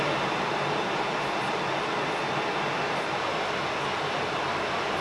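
Loud, steady airliner cabin noise in flight, the hum of the engines under the rush of air, cutting in suddenly just after the start.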